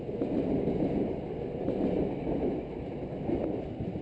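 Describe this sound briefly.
Tokyo Metro 7000 series electric train pulling out and accelerating past. The traction motor whine rises in pitch as it gathers speed, and the wheels clack over rail joints in a steady rhythm that grows louder.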